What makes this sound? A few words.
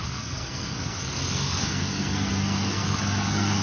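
vehicle engine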